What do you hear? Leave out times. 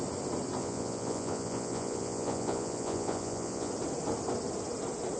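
Ex-Tokyu 7200 series electric train of the Oigawa Railway running across a steel girder bridge at a distance: a steady, even noise with no pitch, over a constant high hiss.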